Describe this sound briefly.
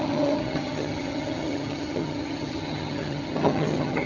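Vertical injection moulding machine for plastic drawstring tips running: a steady machine hum with scattered clicks and knocks from its moving parts.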